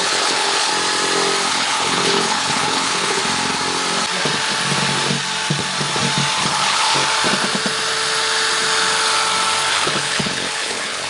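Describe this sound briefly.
A few knocks.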